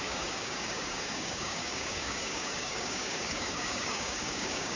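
Waterfall pouring down a rock face: a steady, even rushing of falling water.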